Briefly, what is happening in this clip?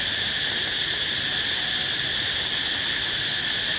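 Steady, high insect drone, with several splashes of monkeys jumping into pond water.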